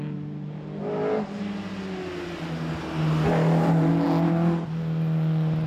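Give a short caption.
Ford Escort Mk1 rally car's engine driven hard, its pitch rising and falling over and over as it revs up and lifts off. It grows louder several times as the car comes close.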